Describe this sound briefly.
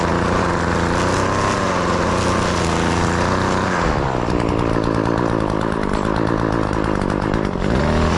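String trimmer running while cutting grass, its engine pitch rising and falling several times as it works.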